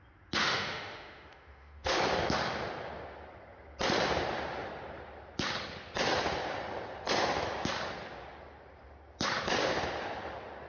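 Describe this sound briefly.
Smoking Alien Fireworks 'Cerebrus' 200-gram consumer firework cake firing shot after shot.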